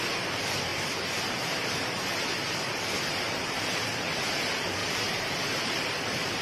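Steady swishing hiss of a felt duster being rubbed back and forth across a whiteboard to erase it.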